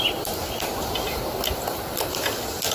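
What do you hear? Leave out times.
Handling sounds from a small crappie being held and unhooked: a few sharp, scattered clicks and ticks over a quiet background.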